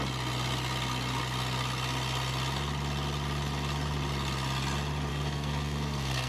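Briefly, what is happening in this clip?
John Deere 125 skid steer's four-cylinder gas engine running steadily, its pitch dipping briefly now and then.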